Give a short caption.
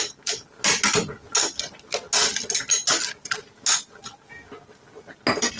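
A spoon knocking and scraping against the side of a large aluminium cooking pot as soup is stirred.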